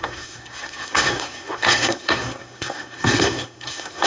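A hardcover journal being handled on a desk and slid out of its printed paper sleeve: about five soft taps and bumps with paper rustling, the loudest a little past three seconds in.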